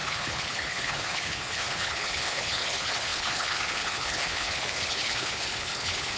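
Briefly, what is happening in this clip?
Fish sizzling as it deep-fries in hot oil in a wok.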